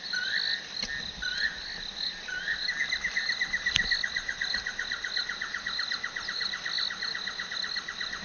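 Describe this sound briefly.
Bush ambience of insects: a steady high trill throughout.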